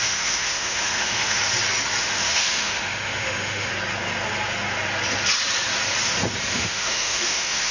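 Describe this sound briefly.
Narrow-gauge steam locomotive hissing steam as it moves slowly.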